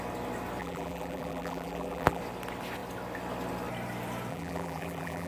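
Aquarium filter water trickling and splashing steadily, over a low hum. There is a single sharp click about two seconds in.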